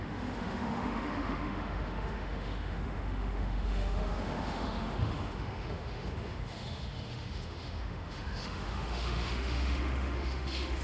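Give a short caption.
Stray cats meowing a few times, drawn-out rising and falling calls, over a low background rumble.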